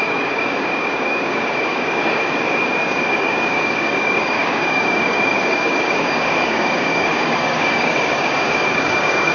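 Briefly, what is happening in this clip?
Metrowagonmash 81-765.4 "Moscow-2019" metro train pulling into a station and slowing to a stop: a steady rumble of wheels and running gear.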